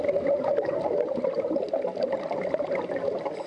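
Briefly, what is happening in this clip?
Scuba diver breathing through a regulator underwater.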